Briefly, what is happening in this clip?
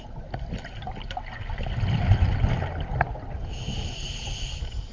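A scuba diver breathing underwater through a regulator.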